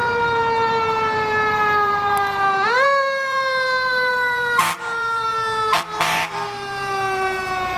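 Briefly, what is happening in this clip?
Fire engine siren sounding on a passing engine: it winds up, slowly coasts down in pitch, and is revved up again several times.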